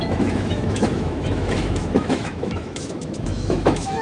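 Passenger train running at speed through a junction, heard from an open coach door: the steady rumble of the coaches with wheel clicks and clatter as they cross rail joints and points.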